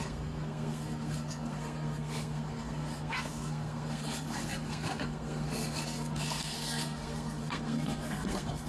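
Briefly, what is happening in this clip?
Hands handling things on a wooden table next to the phone: faint rustling and scraping.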